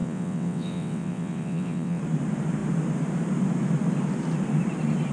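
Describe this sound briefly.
Steady outdoor background noise with a low hum, and a few faint, brief high chirps scattered through it.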